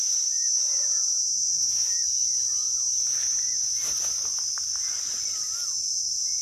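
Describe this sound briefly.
Insects chirring in a steady high-pitched drone.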